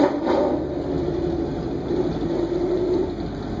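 Classic Camaro's engine running at a steady low idle as the car rolls slowly across a lot.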